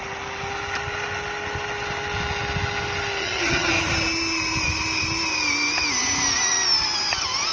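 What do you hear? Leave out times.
Small electric motors of a Huina radio-controlled toy excavator whining as the arm and bucket dig and swing.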